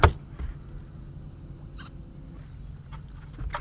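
Crickets chirring steadily, with one sharp knock about a third of half a second in and a few softer clicks and knocks near the end.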